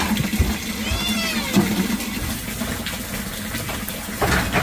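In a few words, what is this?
cat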